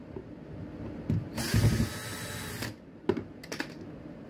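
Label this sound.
power drill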